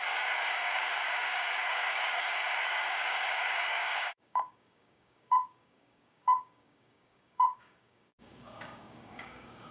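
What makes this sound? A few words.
countdown beeps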